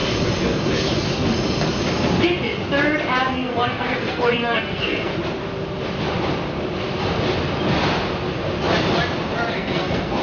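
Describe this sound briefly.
Kawasaki R110A subway train running on its route, heard from the front car.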